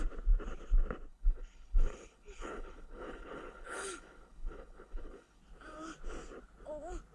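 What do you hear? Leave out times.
A child's close breathing and small non-word vocal noises right at the microphone, in short uneven bursts.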